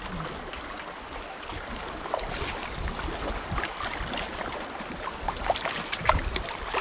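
Water splashing and lapping in small irregular bursts, with wind on the microphone.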